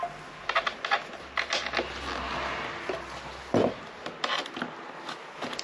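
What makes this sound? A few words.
impact driver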